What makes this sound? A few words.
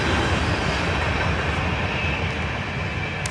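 freight train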